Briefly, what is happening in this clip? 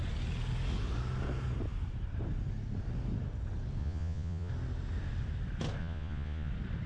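Steady wind rumble on the microphone of a camera worn by an inline skater moving at speed, with the roll of skate wheels on asphalt and a few sharp clicks.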